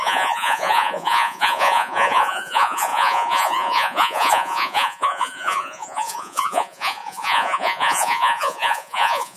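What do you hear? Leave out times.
Many Indonesian village dogs (anjing kampung) barking and whining together in a noisy din, excited while waiting for their food.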